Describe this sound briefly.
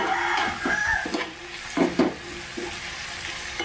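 Chopped onion and peppers sizzling in hot oil in a small metal frying pan, while a slotted metal spoon stirs them and scrapes the pan bottom in short strokes, several of them in pairs.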